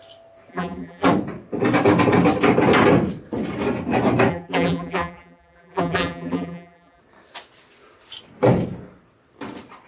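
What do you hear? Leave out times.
Steel inner wheel-arch tub panel being offered up by hand and held with locking welding clamps: irregular metal knocks, clatters and clicks with short pauses between. Two sharper knocks stand out.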